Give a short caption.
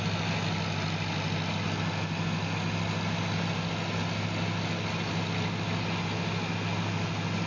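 Tractor-powered rice thresher running steadily, its blower throwing chopped straw and chaff out of the spout: a constant low hum under a broad rushing noise.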